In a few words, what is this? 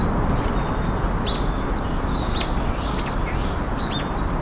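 bird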